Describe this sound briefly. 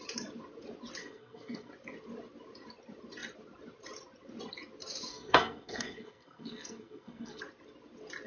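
Hands squishing and kneading sliced pork and onions in a wet, spicy marinade in a bowl: soft irregular squelches and clicks.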